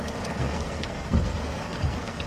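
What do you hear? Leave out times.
Heavy rain drumming on a car's roof and windshield, a dense steady hiss.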